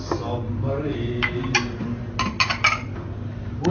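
Glasses clinking: a couple of sharp clinks about one and a half seconds in, then a quick run of several more around two and a half to three seconds, over low voices.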